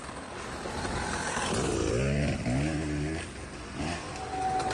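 Dirt bike passing close by: its engine grows louder as it approaches, is loudest a little under two seconds in, then climbs in pitch through several quick gear changes as it pulls away and fades.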